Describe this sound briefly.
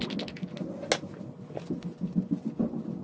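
Boot polishing brush scrubbing over a black leather riding boot in irregular scratchy strokes, with scattered small knocks and clicks as the boot and brush are handled.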